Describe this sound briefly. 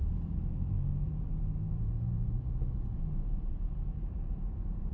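Steady low rumble of idling traffic, with a city transit bus idling right alongside.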